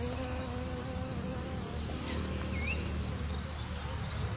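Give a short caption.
Insects droning in a steady chorus, a thin high note that holds without a break, with a low rumble underneath.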